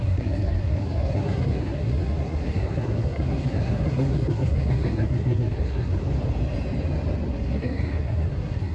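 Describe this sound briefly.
Double-stack intermodal freight cars rolling past on the near track.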